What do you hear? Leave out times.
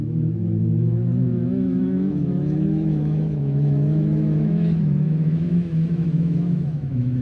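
Racing car engines at full throttle on a dirt off-road track.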